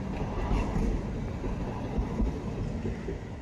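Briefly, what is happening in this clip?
A light-rail tram runs past on the rails, a rumble with a few sharp wheel clicks.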